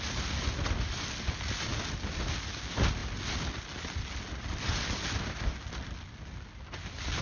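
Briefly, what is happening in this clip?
Storm-force wind, gusting at around 50 mph, buffets a Hyperlite Mountain Gear Ultamid 2 Dyneema pyramid shelter, heard from inside.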